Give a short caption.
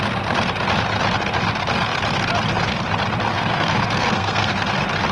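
A competition pulling tractor's engine at full power, hauling the weight sled down the track.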